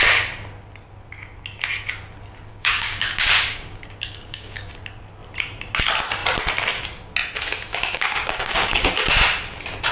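Plastic crinkling and crackling as the clear wrap on a new gel motorcycle battery is pried and peeled off. It comes in irregular rustling bursts with sharp clicks, starting with a click right at the start and getting louder and busier in the second half.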